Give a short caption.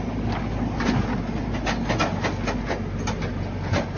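A pickup truck's engine runs with a steady low hum.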